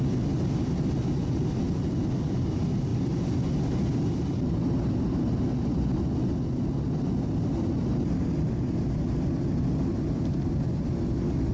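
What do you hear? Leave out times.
Steady cabin roar of a Boeing 767 jet airliner on final approach with its flaps down: engine and airflow noise heard from inside the cabin, over the wing.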